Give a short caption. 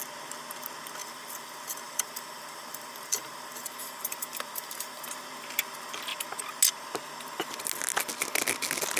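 Light metallic clicks and clinks of steel picture-hanging wire and wire strippers being handled on a wooden barrel head, scattered and irregular.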